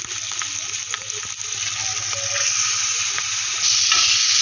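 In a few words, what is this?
frying meat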